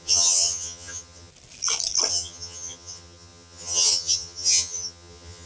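Small repair tools being handled and rummaged through on a workbench: four short bursts of rattling handling noise.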